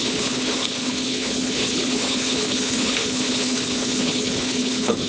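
Butter-and-flour roux with mushrooms and vegetables sizzling in a pot on the stove, over a steady hum, with a few light knocks and a sharper one near the end.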